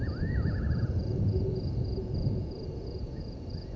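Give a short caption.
Night bush ambience.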